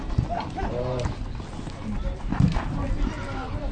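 A football kicked on a dirt pitch, one sharp thud about two and a half seconds in, the loudest sound. Faint shouting voices of players and onlookers run underneath.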